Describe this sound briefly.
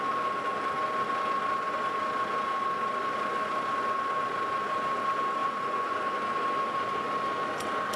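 Lodge & Shipley metal lathe running steadily while its tool takes a finishing cut along a small turned shaft.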